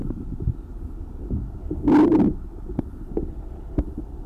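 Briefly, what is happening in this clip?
Underwater recording of a diver's scuba regulator breathing.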